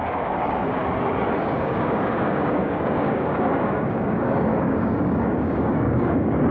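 A formation of Sukhoi twin-engine fighter jets flying past, a dense, steady jet engine noise that grows slightly louder and lower in pitch as they pass.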